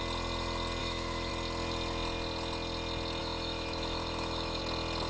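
Air-suspension compressor running with a loud, steady electric-motor drone, heard from inside the car's cabin.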